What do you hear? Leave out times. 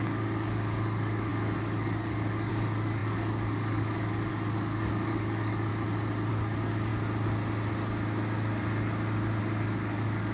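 Mercury outboard motor running steadily at speed.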